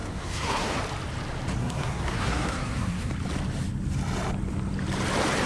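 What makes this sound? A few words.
ocean waves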